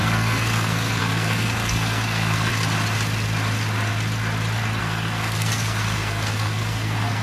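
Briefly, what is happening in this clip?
1948 Farmall Cub's four-cylinder flathead engine running steadily under load while its belly-mounted mower chops through grass and brush.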